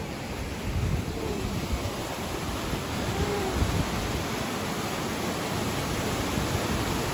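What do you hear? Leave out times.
Whitewater rapids of the Potomac River at Great Falls: a loud, steady rush of falling water.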